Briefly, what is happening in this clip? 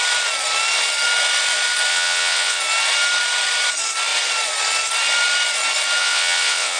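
Table saw running while a plywood disc is rotated on a pivot-nail sled and fed into the blade to trim its corners round.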